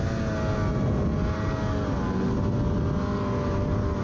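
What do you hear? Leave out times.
Snowmobile engine running at speed, its pitch rising and falling as the throttle changes, over a steady rushing noise.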